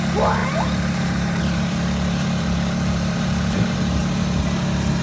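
Sailboat's inboard diesel engine running steadily while motoring: a low, even drone with a regular throb underneath. A brief rising whistle sounds about half a second in.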